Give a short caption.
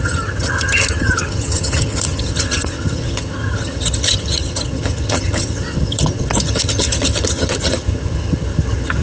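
Scales being scraped off climbing perch with an iron knife blade.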